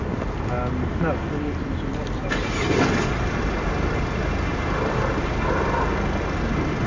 Soundscapes > Urban
Recording number 2 of Lichfield city centre using my new Roland CS-10EMs.
people, field-recording, soundscape, ambience, public, city-centre, lichfield